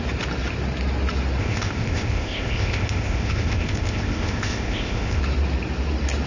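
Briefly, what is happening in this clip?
Dried eggplant slices cracking and snapping in short, sharp, separate cracks as they are bent and broken between the fingers, very crispy: the slices are dried through. A steady low hum runs underneath.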